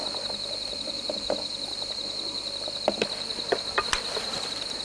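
Insects trilling steadily with a fast, even pulse. A few sharp clicks come between about three and four seconds in, the last one the loudest sound.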